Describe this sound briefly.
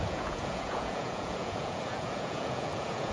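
Fast, shallow mountain river rushing steadily over rocky rapids and gravel bars.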